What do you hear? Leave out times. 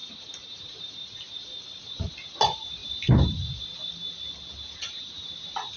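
Steady high-pitched chirring of crickets throughout, with scattered clicks, knocks and mouth sounds of people eating by hand from plates and bowls.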